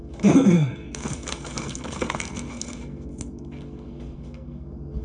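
Plastic and foil trading-card packaging crinkling as it is handled: a short loud sound falling in pitch about half a second in, then a couple of seconds of dense crinkling, then scattered small clicks and rustles.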